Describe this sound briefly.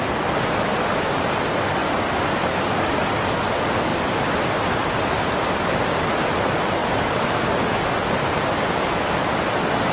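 A steady, unchanging rushing noise like torrential water, level and even throughout with no distinct events.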